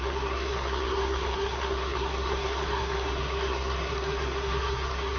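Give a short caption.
Diesel engine of a CAT tracked skid steer running at idle.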